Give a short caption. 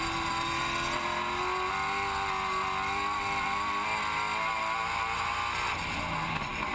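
Holden Commodore V8 Supercar's 5.0-litre V8 at racing speed, heard from inside the stripped cockpit: the engine note climbs and falls again and again through gear changes and corners, with brief dips in revs on the overrun.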